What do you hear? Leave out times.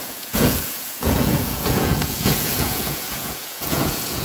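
Water poured from a plastic bucket onto hot coals in a stone fire pit, splashing and sizzling as it douses the fire, in uneven surges.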